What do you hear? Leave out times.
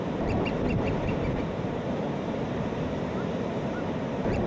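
Steady rush of breaking surf.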